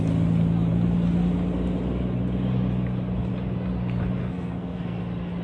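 A vehicle engine running with a steady low hum over street noise, fading about four and a half seconds in.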